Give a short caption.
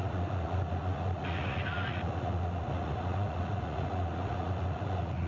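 Steady drone inside a KC-135 Stratotanker's boom operator compartment in flight: engine and airflow noise with a low hum and a held mid tone.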